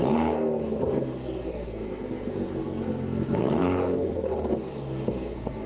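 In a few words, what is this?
car exhaust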